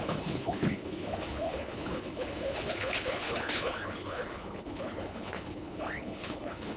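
Guinea pigs eating cos lettuce: a run of small crisp chewing and crunching clicks with rustling hay, and a few short squeaks. A rising wheek sounds right at the start.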